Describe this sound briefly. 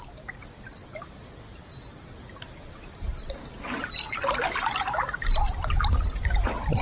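Water splashing and sloshing as a hooked chub fights at the surface on a bent fly rod.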